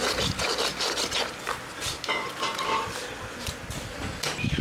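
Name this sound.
scraping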